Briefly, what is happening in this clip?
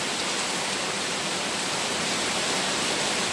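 Rainwater from a heavy downpour rushing down stone steps in sheets and gushing over a ledge: a steady rush of water.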